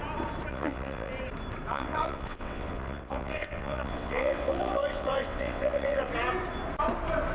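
Diesel engine of a Magirus HLF fire engine running low and steady as the truck reverses slowly, with people's voices calling over it, loudest around the middle.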